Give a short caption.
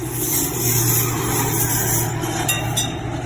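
Electric tram (Sheffield Corporation No. 264) running on its rails at close range.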